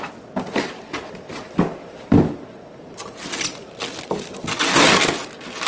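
Plastic stretch wrap crinkling and rustling under hands, with a few short knocks from the packing, and the loudest crinkle about four and a half seconds in.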